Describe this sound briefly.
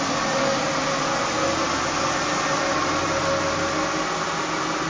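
Stock 2018 Ram Rebel's 3.6-litre Pentastar V6 making a full-throttle pull on a chassis dyno.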